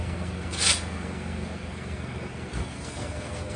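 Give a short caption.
Washing dishes by hand at a kitchen sink.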